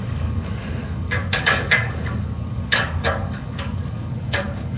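A wrench tightening the nuts on a muffler's exhaust clamp: a few short clusters of metallic clicks and scrapes over a steady low hum.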